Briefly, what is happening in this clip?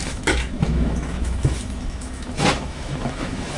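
Scissors cutting through folded dress fabric: a few sharp snips of the blades.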